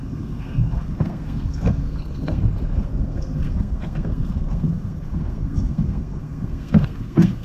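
Steady low rumble of a slowly trolling fishing boat, with wind on the microphone. About six and a half seconds in come two sharp knocks half a second apart as a rod in the metal rod rack is handled.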